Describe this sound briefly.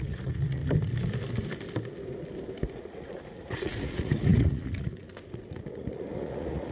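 Small Black Sea waves breaking at the shoreline and washing up the sand close to the microphone.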